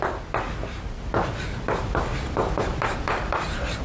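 Chalk writing on a blackboard: about a dozen sharp, irregular taps and short strokes as an equation is written out.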